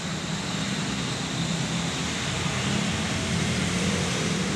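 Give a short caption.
Steady low vehicle rumble that slowly swells and eases.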